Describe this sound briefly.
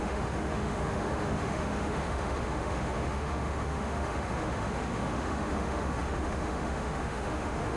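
A ferry underway: the steady drone of its engines, a low hum with a faint steady whine, mixed with an even rushing noise.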